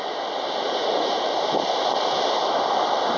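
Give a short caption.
Sea waves breaking on a pebble beach.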